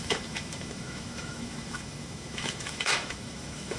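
Tarot cards being handled and shuffled: faint rustles and soft taps, with one sharp card snap about three seconds in.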